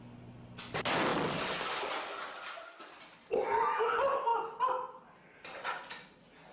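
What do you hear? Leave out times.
Microwave oven humming.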